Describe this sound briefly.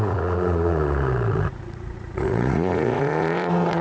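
BMW G20 330i's B48 turbocharged four-cylinder engine repeatedly revved while stationary, through an aftermarket valvetronic catback exhaust with catless downpipes.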